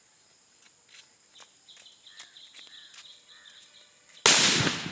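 A small round firecracker's lit fuse fizzling and crackling faintly, then about four and a half seconds in the firecracker explodes with one loud bang that fades over about a second.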